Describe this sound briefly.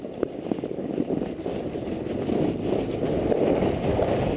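Sled sliding and scraping over packed snow while being towed, a rough crunching hiss right at the sled.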